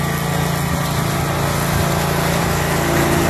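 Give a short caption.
Small engine of a homemade walk-behind brush mower running steadily under way.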